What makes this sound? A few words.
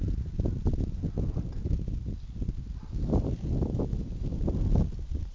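wind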